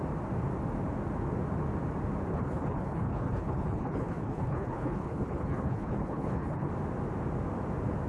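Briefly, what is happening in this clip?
Steady cabin noise of an Airbus A321 in cruise: an even, low rush of airflow and jet engines heard through the fuselage, unchanging in level throughout.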